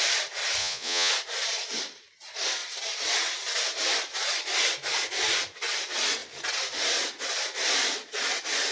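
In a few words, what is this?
scrub brush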